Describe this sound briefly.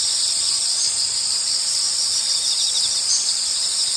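Steady high-pitched chorus of singing insects, with short chirps breaking through now and then.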